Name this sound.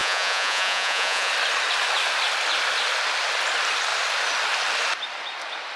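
outdoor ambience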